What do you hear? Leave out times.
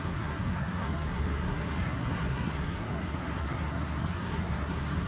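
Inside a Mercedes-Benz Citaro C2 single-deck bus driving at a steady speed: a steady low engine drone with road and tyre noise.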